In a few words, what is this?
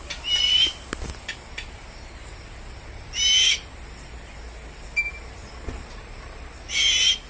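owl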